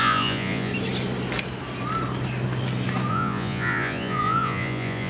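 Birds calling outdoors: a run of short, repeated chirping squawks about once a second, with higher chirps among them. A steady low hum runs underneath and stops near the end.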